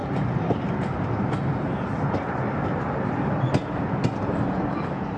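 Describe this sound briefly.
Heritage railway carriage running along the line, heard from an open window: a steady rumble of the wheels on the track with repeated sharp clicks as they pass over rail joints.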